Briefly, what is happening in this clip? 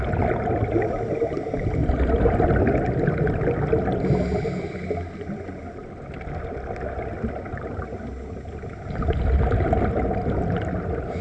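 Scuba divers breathing through their regulators, heard underwater.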